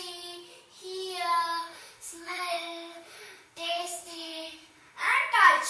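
A young child singing unaccompanied in short phrases of long, level held notes, with brief breaks between them, and a louder phrase near the end.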